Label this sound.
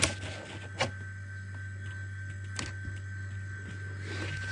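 dishwasher part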